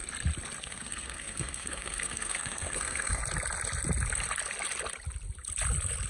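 Spring water running steadily from a pipe into a stock-watering trough, a continuous splashing trickle.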